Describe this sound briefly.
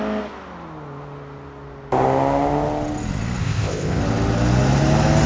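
Several classic Ford Escorts pulling away one after another, among them a 1990s Escort hatchback, a Mk1 and a Mk2. Each engine's note climbs as it accelerates and drops at the gear changes, and the sound cuts abruptly from one car to the next.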